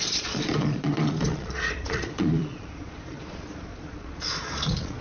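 Bathroom sink mixer tap running in short bursts, water splashing into the basin, with light knocks of things being handled at the sink.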